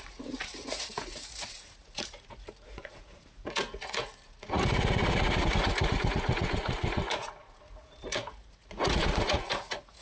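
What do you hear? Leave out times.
A small engine revving hard in bursts while straining up a steep climb.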